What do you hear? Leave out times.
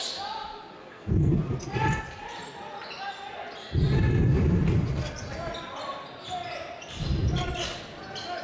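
Basketball being dribbled on a hardwood court, heard as irregular dull thuds, with scattered voices from the court and stands.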